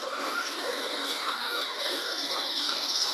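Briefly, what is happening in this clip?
Warner & Swasey turret lathe drilling through a spinning plate with a spade drill under flood coolant: a steady wash of splashing coolant over the running machine and the cut.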